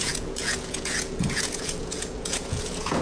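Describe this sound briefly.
Kitchen knife cutting apples on a plastic cutting board.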